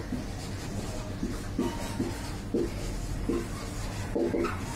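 Marker pen writing on a whiteboard: a series of faint, short strokes as a word is written out.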